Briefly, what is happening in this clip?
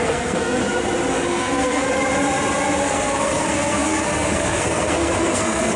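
Hamburg S-Bahn electric multiple unit pulling into the platform, its traction-motor whine falling in pitch as it brakes.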